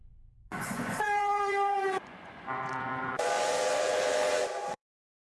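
Steam locomotive whistle sounding in several blasts over a hiss of steam: a first blast on one note, then a lower blast running into a longer, chord-like blast. The sound cuts off abruptly a little after four and a half seconds in.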